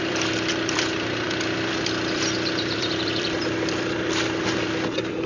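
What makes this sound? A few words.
motor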